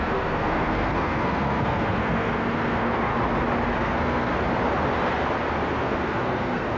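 Diesel-electric freight locomotives (a GE C30-7MP and two C36-7s) approaching from a distance with a train of empties, heard as a steady noise with a faint hum coming in about one and a half seconds in.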